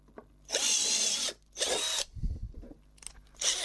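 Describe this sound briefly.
Cordless drill boring out pilot holes in an enclosure box to a larger size.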